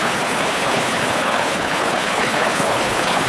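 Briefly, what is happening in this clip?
Swollen floodwater rushing and churning through whitewater rapids, a steady loud rushing noise that stays even throughout.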